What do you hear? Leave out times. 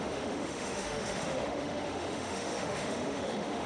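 Long freight train of covered wagons rolling past close by at steady speed: a continuous rumble and clatter of wheels on the rails, with faint intermittent wheel squeal on the curve.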